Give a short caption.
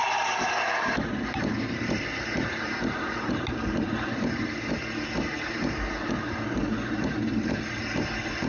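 Steam wand of a Nespresso Creatista Pro hissing as it froths milk in a stainless steel jug.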